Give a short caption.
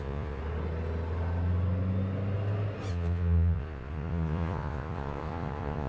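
Engine and road noise inside the cab of a van driving on a highway: a low steady engine hum whose pitch shifts a few times as the revs change.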